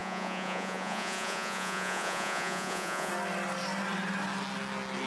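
Several Thunderstock race cars' engines running at speed on an asphalt oval, their engine notes overlapping and holding steady.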